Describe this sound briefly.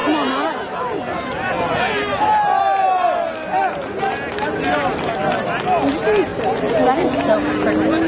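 Spectators chattering, several voices overlapping into an indistinct babble with no clear words.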